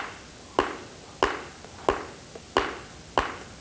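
A person's upper and lower teeth tapped together six times at an even pace, about one and a half sharp clicks a second, as in the qigong teeth-tapping exercise.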